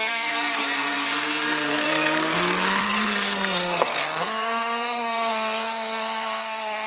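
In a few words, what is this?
RC boat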